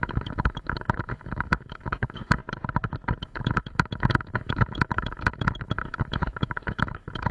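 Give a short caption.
Continuous rattling and knocking of a camera mount jolting over a rough dirt and grass trail, with a steady whine running underneath.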